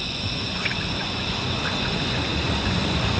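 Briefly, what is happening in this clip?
Portable gas camp stove burning with a steady rushing hiss under a pot of water that is being brought to the boil, growing slightly louder, with a few faint ticks.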